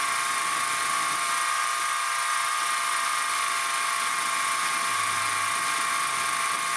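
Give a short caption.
Sieg SX2P mini mill spindle running at speed while a 1.2 mm drill bit bores a pin hole through a crank web into the crank pin.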